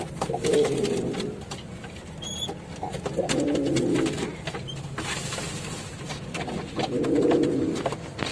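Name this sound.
pigeon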